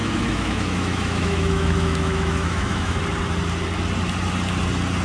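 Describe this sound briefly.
Heavy diesel engine of earthmoving machinery running steadily with a deep drone, its pitch shifting slightly as it works.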